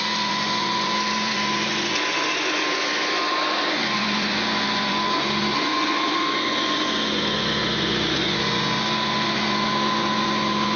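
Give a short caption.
Hoover Commercial upright vacuum cleaner running steadily as it is pushed over carpet sprinkled with cat litter, a steady whine above the motor's rush of air.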